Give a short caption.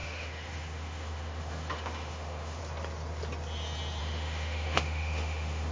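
Goats bleating.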